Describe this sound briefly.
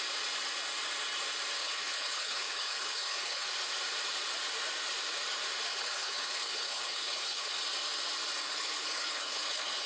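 Four-spindle CNC router's spindle cutting grooves into a wood board, a steady, unbroken machining noise.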